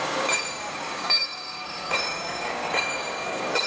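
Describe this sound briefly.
UE 460DSA metal-cutting band saw cutting through a large solid round metal bar: a steady metallic hiss and ringing squeal of the blade in the cut.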